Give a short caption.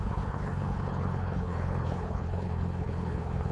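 Motorcycle engine running at a steady low pitch while riding slowly in traffic, with wind noise on the helmet microphone.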